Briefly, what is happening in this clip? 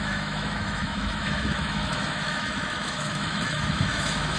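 Branson 2515H compact tractor's three-cylinder diesel running steadily under load, driving a rear rotary cutter (bush hog) through dry brush, with sharp cracks of brush and small wood being cut now and then. It gets louder as the tractor comes closer.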